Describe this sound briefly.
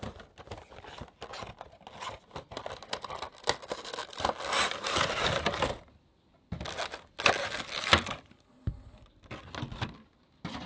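Unboxing a Funko Pop cardboard window box by hand.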